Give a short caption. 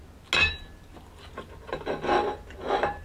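Eating sounds at a table: chopsticks and metal tongs scraping and clinking against plates and bowls.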